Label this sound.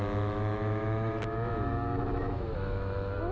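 motorcycle engine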